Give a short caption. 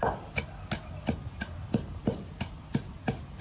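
Wooden pestle pounding in a wooden mortar.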